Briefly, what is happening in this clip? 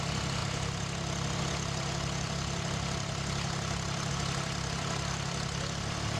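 Tour bus engine idling steadily close by, a low even hum.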